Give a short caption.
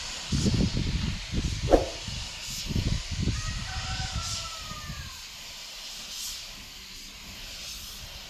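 Compressed-air paint spray gun hissing steadily as paint is sprayed onto a truck cab.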